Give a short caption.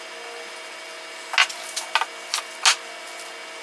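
Wooden strips handled and laid together on a workbench: a few light taps early on.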